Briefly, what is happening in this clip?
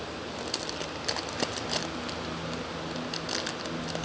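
A Shih Tzu chewing and gnawing a plastic snack wrapper.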